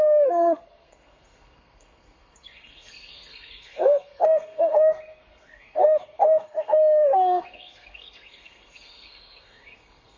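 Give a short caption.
Barred owl hoot imitated on an owl locator call, sounded to make a turkey gobble: two series of rapid rhythmic hoots, each ending in a long drawn-out note.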